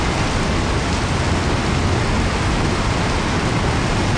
Soundscapes > Nature
250503 160319 FR Thunderstorm over suburbs
Spring thunderstorm passing over the suburbs. I made this recording from my balcony, located in Nanterre (suburbs of Paris, France) during a relatively hot afternoon of may 2025. One can here rain (quite heavy at times) falling on the leaves of the trees, on the concrete of the street, and on the metallic fence of the balcony, while a massive thunder storm was passing over the suburbs on the east of my position, with thunder rolling almost continuously. From time to time, one can also hear some vehicles passing by in the wet street. At the end of the file, the rain stops gradually, and the storm fades away. Recorded in May 2025 with a Zoom H5studio (built-in XY microphones). Fade in/out applied in Audacity.
street, town, thunder, rainstorm, weather, raining, field-recording, lightning, city, Nanterre, France, wet, thunderbolt, thunder-roll, atmosphere, vehicles, thunderclap, suburb, ambience, rainy, suburban, thunder-strike, rain, thunderstorm, soundscape